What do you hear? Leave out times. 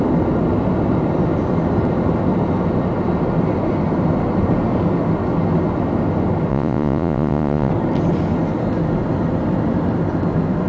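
Road and engine noise inside a moving car's cabin.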